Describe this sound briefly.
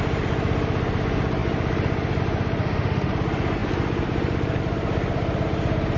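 Small engine running steadily at an even speed, driving a fish-feed machine that presses feed out into a pond.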